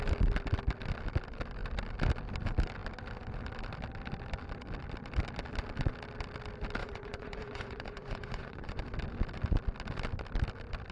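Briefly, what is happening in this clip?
Wind buffeting the microphone of a camera moving along a paved path, with a steady rumble and frequent knocks and rattles from bumps in the path.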